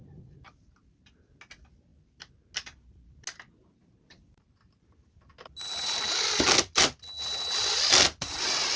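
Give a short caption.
Cordless drill-driver driving screws into plywood in several short bursts, each with a steady whine.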